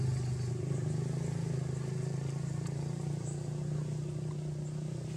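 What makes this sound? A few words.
engine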